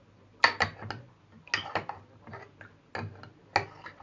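A metal spoon stirring milk in a ceramic mug, clinking against the mug's inside about half a dozen times at uneven intervals, each clink sharp with a short ring.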